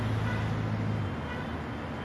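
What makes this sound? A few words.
car horn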